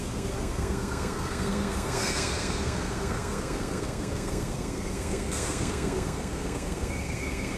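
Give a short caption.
Hyundai S Series escalator running, heard from its moving steps: a steady low rumble.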